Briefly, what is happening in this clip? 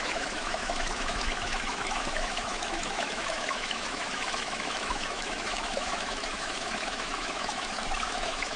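Running, trickling water, steady with many small droplet ticks.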